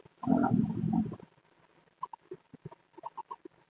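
A man's drawn-out hesitation 'um', about a second long, starting half a second in, followed by a few faint scattered clicks.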